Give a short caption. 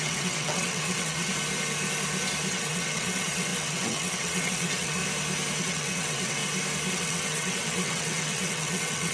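KitchenAid stand mixer running steadily at speed, its wire whisk beating egg whites and hot syrup into a thick white meringue in a glass bowl: an even motor hum with whisking noise.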